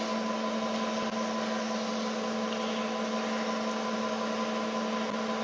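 Steady hum from the milling machine: a constant low tone with a few fainter higher tones over it, holding level throughout.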